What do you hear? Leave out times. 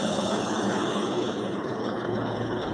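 Maruti Suzuki WagonR engine idling steadily with the bonnet open while HHO (hydrogen-oxygen) gas is fed into it for engine carbon cleaning.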